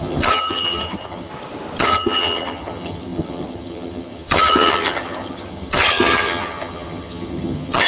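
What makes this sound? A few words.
pistol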